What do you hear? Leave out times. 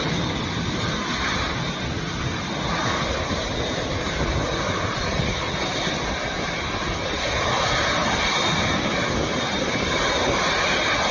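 Boeing 787 jet airliner's turbofan engines running, a steady rush of noise with a high whine, growing gradually louder.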